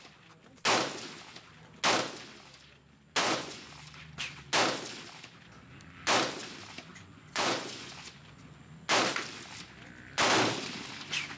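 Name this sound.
rifle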